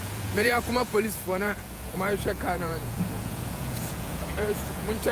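A man speaking in short phrases over the steady low rumble of city street traffic.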